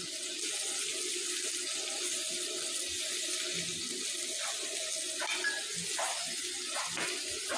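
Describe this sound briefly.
Steady kitchen hiss while cooking oil is poured from a bottle into a glass bowl of marinade paste.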